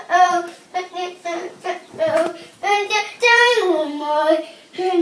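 A young boy singing alone in a high child's voice: short sung syllables, then a longer held note about three and a half seconds in that slides down in pitch.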